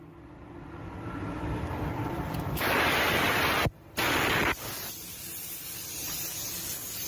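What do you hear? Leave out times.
Paint spray gun spraying 2K plastic primer.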